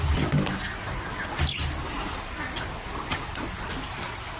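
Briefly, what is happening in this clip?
Ribbed plastic suction hose being coiled by hand.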